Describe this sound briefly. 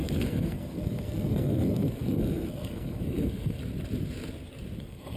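Wind buffeting the handlebar-mounted action camera's microphone as a Jamis mountain bike rolls fast over a dirt singletrack, with a low rumble from the tyres and frame.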